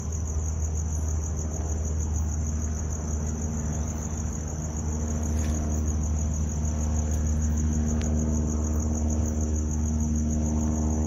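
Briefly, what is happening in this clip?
Crickets trilling steadily in a high, fast-pulsing chorus, over a steady low rumble.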